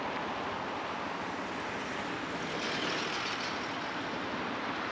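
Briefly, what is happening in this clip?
Steady road and traffic noise heard from a motorcycle riding slowly in city traffic.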